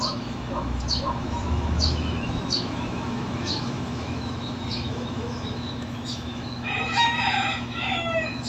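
A rooster crowing faintly, one long crow about six and a half seconds in, over a steady low hum and scattered short high chirps.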